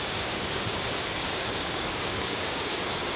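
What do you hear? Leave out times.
Steady outdoor rushing hiss, like moving air or distant running water, with a few soft low knocks.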